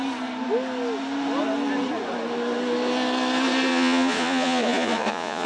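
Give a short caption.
Small Peugeot rally car's engine at high revs, growing louder as the car approaches, its note held steady with a few sudden steps in pitch as it changes gear.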